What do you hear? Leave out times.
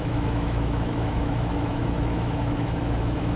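Steady low machine hum, a few unchanging tones over a low rumble, from a motor running in the workshop.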